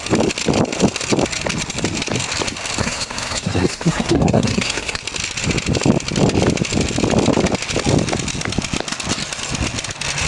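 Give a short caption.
Continuous rushing and rattling of kick scooter wheels rolling over pavement, with wind buffeting the microphone as the camera moves along.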